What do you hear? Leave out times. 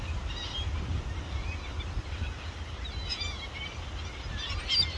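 A flock of geese honking, with gulls calling among them: many short, overlapping calls throughout.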